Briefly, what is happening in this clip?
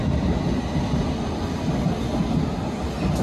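London Underground S7 Stock train pulling away along the platform, its traction motors whining in a rising pitch as it gathers speed, over the rumble of wheels on the rails.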